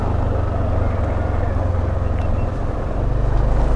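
Yamaha NMAX 155 scooter's single-cylinder engine running steadily while riding, a continuous low rumble mixed with road noise.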